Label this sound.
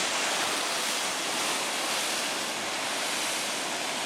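ocean waves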